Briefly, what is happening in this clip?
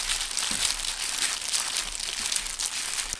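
Crinkling of plastic and rustling of dry panko breadcrumbs as gloved hands coat gimbap rolls in batter and crumbs, with scattered small taps and clicks.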